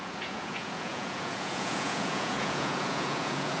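A steady rushing noise with no distinct tone, growing louder from about one and a half seconds in and holding there.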